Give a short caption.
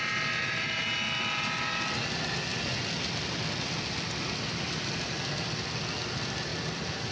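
Sound-equipped HO scale model diesel locomotive blowing its chime horn in three long blasts over a steady rumble of the train running by. The rumble carries on after the horn stops.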